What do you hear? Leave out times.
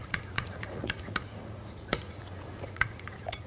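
A utensil beating a thin egg-and-cream custard mixture in a glass bowl.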